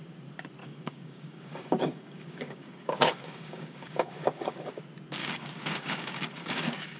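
Small items being handled and set down: scattered clinks and knocks, then a plastic bag crinkling for about a second and a half near the end.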